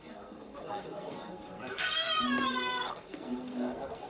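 A single high-pitched drawn-out cry, about a second long and falling slightly in pitch, rising above background chatter about halfway through.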